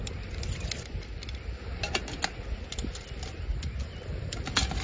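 Wind buffeting the microphone as a steady low rumble, with scattered small clicks and taps throughout.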